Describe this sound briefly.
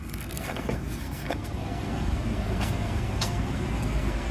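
Steady low rumble of a motor vehicle engine running close by.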